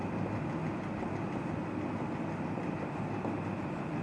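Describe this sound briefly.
Steady, unbroken background hum and rumble like a running machine, loud and even throughout.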